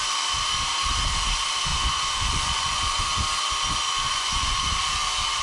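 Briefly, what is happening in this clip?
Angle grinder with a wire brush running continuously against a rusted steel lawnmower deck, scouring off rust and flaking paint. Its motor makes a steady whine.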